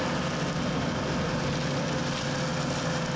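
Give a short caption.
Tractor engine under load driving a forest mulcher whose rotor of swinging steel hammers shreds brush and branches, a steady loud mechanical din.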